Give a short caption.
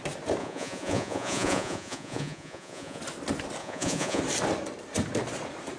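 Bare feet shuffling and thudding on foam floor mats, with gi cloth rustling, as jujutsu partners grapple and push each other off balance.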